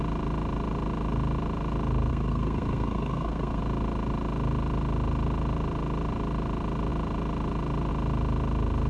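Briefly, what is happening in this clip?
Steady low hum inside a van's cabin.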